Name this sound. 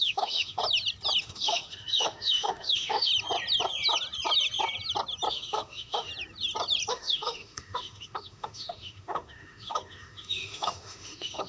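chicken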